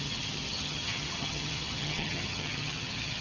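Steady outdoor background noise with a low, even hum, and a few faint scrapes of gloved fingers working loose soil.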